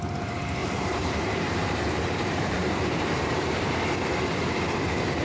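TEMU2000-series Puyuma tilting electric multiple-unit express passing close by at speed: a rush of wheel-on-rail and air noise that builds about half a second in and then holds steady.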